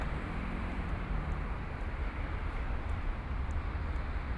Songjiang Rd., Taipei City - on the Road
walking on the Road, Aircraft flying through, Traffic Sound
Binaural recordings, ( Proposal to turn up the volume )
Zoom H4n+ Soundman OKM II